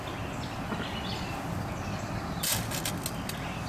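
Small pebbles of gravel concentrate scooped by hand and dropped onto a metal tray: a short run of sharp clicks and rattles about two-thirds of the way through, over steady low background noise.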